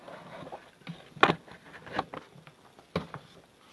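A few scattered short clicks and taps during a pause in speech. The loudest comes about one and a half seconds in and another near three seconds.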